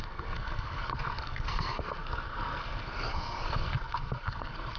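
Seawater sloshing and splashing against a camera held at the waterline, with a low wave rumble and many short irregular knocks and clicks from water slapping the housing.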